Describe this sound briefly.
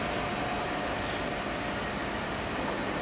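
Steady outdoor background noise: a continuous rumble and hiss like distant traffic and industrial activity.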